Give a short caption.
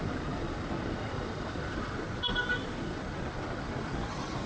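Motorcycle riding along a street in traffic, its steady low rumble heard from the rider's camera.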